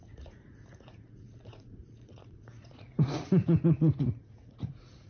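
Bernese mountain dog licking a man's face and beard: faint wet licking and smacking clicks. A little past halfway, a loud burst of voice in quick pulses lasts about a second.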